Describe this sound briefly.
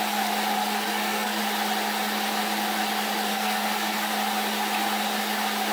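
Snapmaker 2.0 3D printer's cooling fans whirring steadily with a constant low hum while its nozzle heats toward 200 °C.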